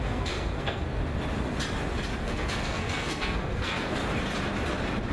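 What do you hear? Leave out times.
Freight train's open-top freight cars rolling past: a steady rumble of steel wheels on rail, with sharper clacks now and then as the wheels cross rail joints.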